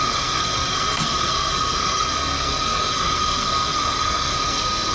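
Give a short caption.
1993 Toshiba MK2326FC 340 MB 2.5-inch IDE hard drive spinning at 4200 rpm with a steady high whine and hiss.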